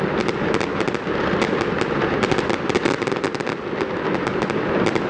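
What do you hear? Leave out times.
Aerial fireworks display: dense, rapid crackling and popping from crackle-effect shells, with many sharp reports following close on one another.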